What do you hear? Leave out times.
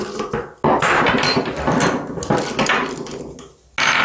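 Motorcycle front-fork internals being taken apart by hand: metal clinks, knocks and short scrapes as the fork spring, spacer and washers are slid off the damper rod and set down on a wooden workbench. The sounds come in irregular bursts, with brief pauses between them.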